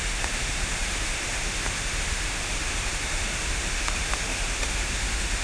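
Steady background hiss with a low hum underneath, and a few faint ticks scattered through it.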